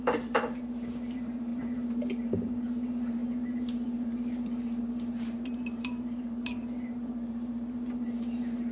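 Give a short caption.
Metal chopsticks clinking against a ceramic bowl as they stir noodles, a few scattered light clicks over a steady low hum.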